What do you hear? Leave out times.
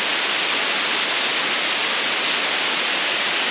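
Waterfall in heavy flow: a loud, steady rush of falling water with no change in level.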